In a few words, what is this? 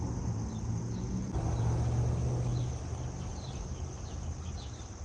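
insects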